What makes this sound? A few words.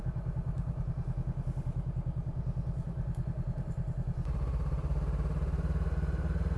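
motorcycle engine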